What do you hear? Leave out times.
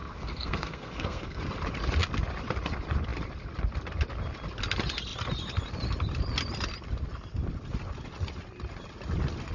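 A schooner's gaff sail being hoisted.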